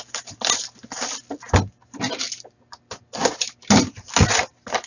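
Plastic shrink-wrap crinkling and tearing as a hockey card box is unwrapped by hand, with a few dull thumps of the cardboard box against the table.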